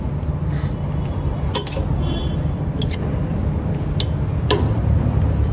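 Sharp metallic clinks of a T-handle socket wrench on a fuel injector hold-down nut as it is tightened: a few scattered clinks, some in quick pairs, the loudest about four and a half seconds in, over a steady low hum.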